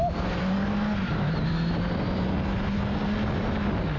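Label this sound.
motorcycle engine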